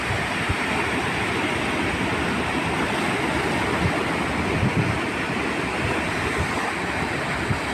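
Sea surf breaking and washing up the sand and among shoreline boulders: a steady rushing hiss. A few brief low thumps break through it now and then.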